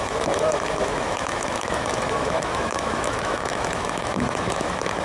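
Steady rain falling, with close raindrops striking a nearby surface as irregular sharp ticks, several a second, over an even hiss.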